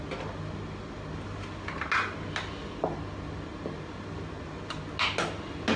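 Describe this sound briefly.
Light clicks and knocks of plastic skincare bottles and tubes being handled and set down on a bathroom counter, about nine scattered taps.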